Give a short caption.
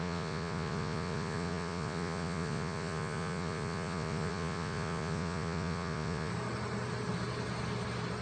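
Steady hiss of a handheld butane torch flame held against dry palm-leaf thatch, over a steady low hum.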